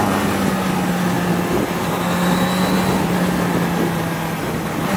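Suzuki Bandit 600's air/oil-cooled inline-four engine running at a steady cruise under the rider, its note easing slightly lower, with a brief dip near the end. Wind rushes over the onboard microphone.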